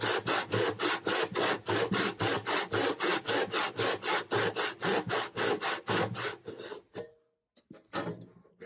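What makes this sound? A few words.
hand saw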